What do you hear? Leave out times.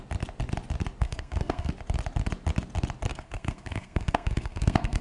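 Fingertips and nails tapping rapidly on a cardboard Xiaomi product box, a dense run of quick light taps with a few brief pauses.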